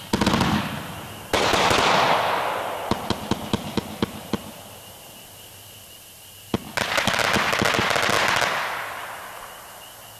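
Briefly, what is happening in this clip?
A 500-gram aerial repeater cake firing.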